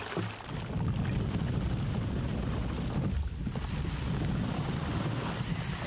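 Artificial rain: a fine water spray falling directly onto a plastic-wrapped microphone. It makes a dense, steady hiss over a heavy low rumble, and eases briefly a little past halfway.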